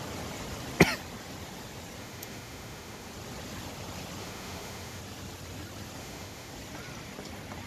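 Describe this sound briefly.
Wind and rain making a steady rushing noise.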